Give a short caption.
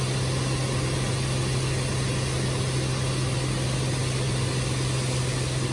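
Cessna 206H Stationair's six-cylinder Lycoming IO-540 engine and propeller, a loud steady drone heard inside the cockpit, holding one even tone through an ILS approach.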